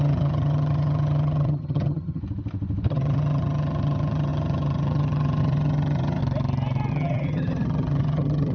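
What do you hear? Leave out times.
ATV engine running steadily with a few brief revs while one quad tows a stalled 2006 Honda TRX450R on a strap to bump-start it, the starter suspected to be the original and worn out.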